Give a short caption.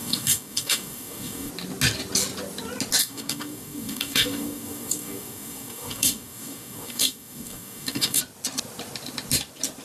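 Plastic K'NEX connectors and rods snapping together and clicking on a tabletop.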